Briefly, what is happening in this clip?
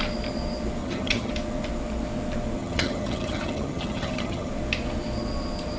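Computer keyboard keystrokes clicking in short, irregular runs as text is typed, faint over a steady low hum.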